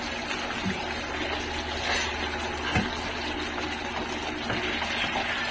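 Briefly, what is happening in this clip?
Vegetables and chicken simmering in a thickened sauce in a stainless steel pan, stirred with a utensil that clinks lightly against the pan a few times.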